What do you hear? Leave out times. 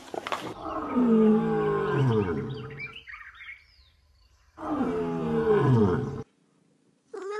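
A series of different animal calls, one after another. It opens with a short low call.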